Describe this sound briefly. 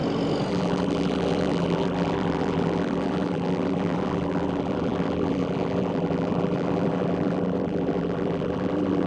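Kubota tractor's diesel engine running steadily as the tractor moves forward.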